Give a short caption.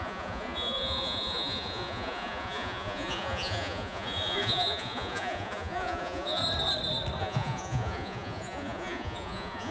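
Basketball bouncing and sneakers squeaking in short bursts on a hardwood gym floor during a game, under steady spectator chatter in a large hall.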